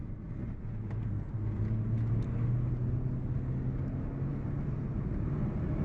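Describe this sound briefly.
Remapped Mini Cooper S engine heard from inside the cabin while driving, a steady drone with road noise.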